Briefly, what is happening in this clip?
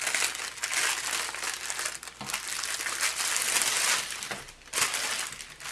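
Clear plastic packaging around a rolled diamond painting canvas crinkling as hands handle it and feel for the opening, in irregular rustles with a few sharper crackles.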